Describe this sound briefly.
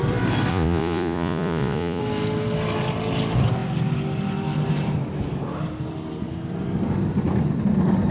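V8 Supercars race cars running at a distance, their engine note rising and falling in pitch.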